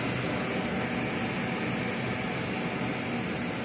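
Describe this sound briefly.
Electric motor driving a multistage centrifugal water pump.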